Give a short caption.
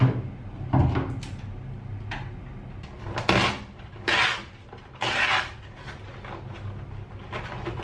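Kitchen handling sounds: a string of short knocks, clicks and rustles as a plastic electric kettle is handled and the paper lid of an instant yakisoba tray is peeled back, with repeated sniffing. A steady low hum runs underneath.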